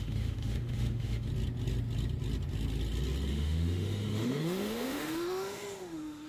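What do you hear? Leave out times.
Supercharged V8 of a Cadillac CTS-V coupe drag car idling at the starting line.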